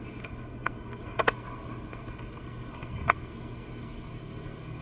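A few sharp metallic clicks and taps as the throttle body and its bolts are handled against the aluminium intake manifold: a close pair about a second in and a ringing one about three seconds in. A steady low hum runs underneath.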